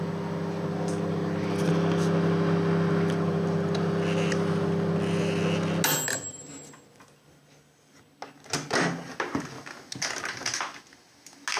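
Microwave oven running with a steady electrical hum while heating a bag of popcorn. About five and a half seconds in, a sharp click cuts the hum off as the oven stops. Scattered clicks and knocks follow as the door is opened.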